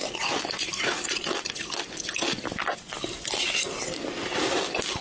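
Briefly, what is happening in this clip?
Close-miked crunching and biting of frozen matcha ice in the mouth: dense, irregular crunches throughout.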